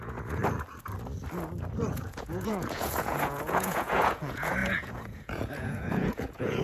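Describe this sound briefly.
Siberian husky vocalizing during rough play-fighting: a string of short whining, grumbling calls that rise and fall in pitch, one after another.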